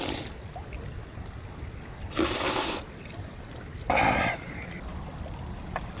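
A person slurping hot udon noodles and broth: three short slurps, the second the loudest, over a steady low background rumble.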